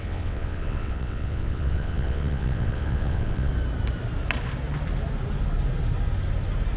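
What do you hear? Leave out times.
City street traffic.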